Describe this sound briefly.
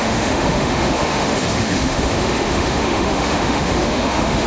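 Long-distance passenger train with red coaches, hauled by an electric locomotive, running through the station past the platform.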